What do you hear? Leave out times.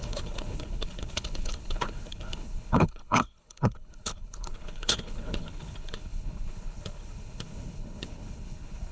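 Rattling and clicking of paintball gear on the move.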